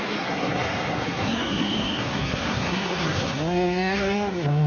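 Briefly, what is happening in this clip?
Race car engine at high revs, its pitch climbing and dropping again and again through gear changes and lifts off the throttle.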